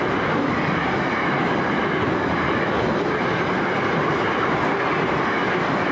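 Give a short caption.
Container wagons of a freight train rolling past.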